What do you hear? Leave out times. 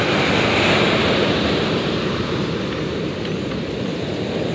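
Rough sea surf breaking and washing up the beach in a steady rushing roar, with wind buffeting the microphone.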